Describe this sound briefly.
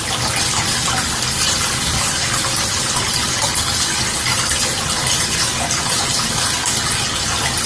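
Tap water running in a steady stream from a wall-mounted spout into a white washbasin, splashing and swirling toward the open drain. It is faint and even, mostly a high splashing patter.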